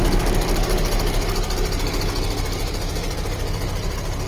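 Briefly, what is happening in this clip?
MAN TGA 26.400 truck's straight-six diesel engine idling steadily with a mechanical clatter.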